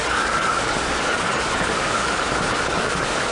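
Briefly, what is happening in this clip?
Steady rushing noise of wind and choppy sea water, with a few faint knocks.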